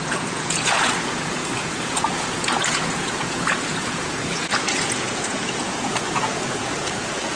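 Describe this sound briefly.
Shallow stream running steadily.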